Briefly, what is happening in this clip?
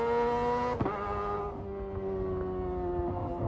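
Kawasaki ZX-25R's 249 cc inline-four engine through a Leo Vince GP Corsa Evo short full-system exhaust, loud and high-revving. It is accelerating up through the gears, its pitch climbing and dropping sharply at each upshift.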